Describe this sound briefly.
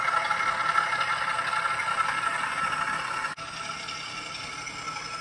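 Model Class 08 diesel shunter's sound decoder playing its engine running sound through the locomotive's small speaker, a steady hum of several fixed tones.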